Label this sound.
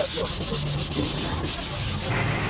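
scrubbing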